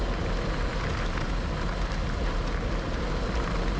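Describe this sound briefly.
Wind rushing over a handlebar-mounted camera's microphone on a fast road-bike descent, a steady low rumble. A thin high whine runs along with it, dropping out briefly several times.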